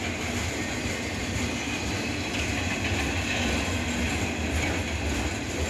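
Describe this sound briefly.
Freight train of loaded flatcars rolling past at speed: a steady rumble and clatter of steel wheels on the rails.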